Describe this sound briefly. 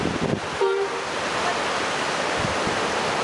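Snowmelt stream babbling, a steady rush of running water.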